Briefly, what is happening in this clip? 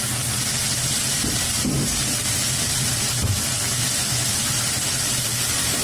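Chopped tomatoes sizzling as they fry in a skillet with pork and onions in pork fat.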